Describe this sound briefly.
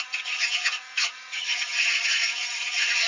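Small electric rotary tool, a Dremel-type grinder, running steadily with a high whine while its bit grinds corrosion off the coil-wire connection of an aluminium antenna trap. The grinding noise comes and goes in many short touches as the bit meets the metal.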